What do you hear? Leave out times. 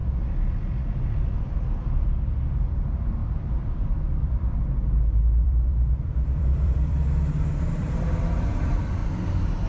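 Road noise from a Mercedes-Benz E-Class driving through city traffic: a steady low rumble.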